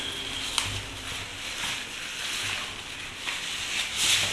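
Rustling and crinkling of a bag as it is opened and shaken out to empty it, growing louder about four seconds in, with a single short click just under a second in.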